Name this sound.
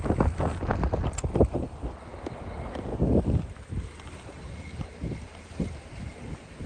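wind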